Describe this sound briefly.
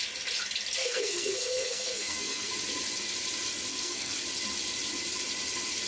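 Bathroom tap running steadily into a sink during face washing.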